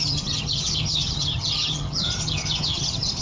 Soundscapes > Nature
sparrow bush in Tunisia coutryside
Sparrows in a bush in Tunisian Countryside.
sparrow, Tunisie, school, birds, countryside, Tunisia, El-Kef, school-yard, field-recording